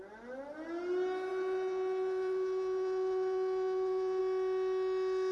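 Air raid siren sounding an alert: it winds up, rising in pitch for about a second and a half, then holds one steady loud tone.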